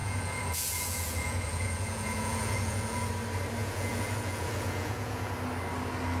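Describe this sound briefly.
VIA Rail F40PH-3 diesel locomotive, with its EMD two-stroke V16, working under power as the passenger train pulls out, a steady low engine drone with the coaches' wheels rolling past.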